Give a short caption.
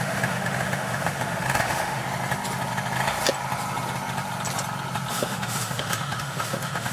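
A small engine idling steadily, growing gradually fainter.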